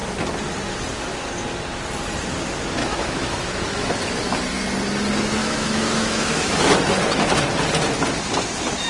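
Steady rumble of a container freight train on the line, with scattered knocks and a faint rising hum about halfway through. It is loudest about six and a half seconds in.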